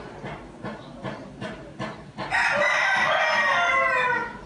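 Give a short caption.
An animal call in the background.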